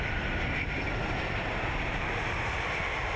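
Airbus A380 touching down: a steady rushing of air and jet engine noise, with its four engines throttled back to idle.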